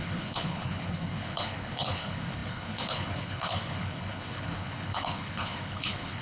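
Computer mouse clicking: about eight short, sharp clicks spread out, some in quick pairs, over a faint steady hiss.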